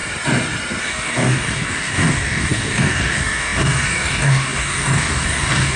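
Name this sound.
steam locomotive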